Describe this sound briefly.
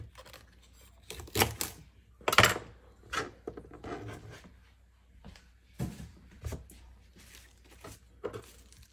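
Celery being trimmed with a kitchen knife on a plastic cutting board: crisp snapping and tearing of the stalks and knife strikes on the board, in irregular clusters.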